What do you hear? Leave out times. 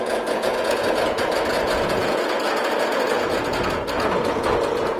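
Dense, rapid machine-like rattling and clicking from a live experimental sound performance. It runs on steadily.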